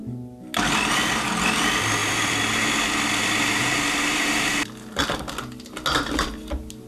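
Electric food processor running with its blade chopping onion, a steady whir for about four seconds that stops abruptly. A few clicks and knocks follow.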